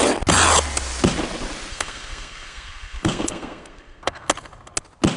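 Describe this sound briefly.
Figure skate blades on ice: rapid sharp clicks and taps, with a few longer scraping swishes.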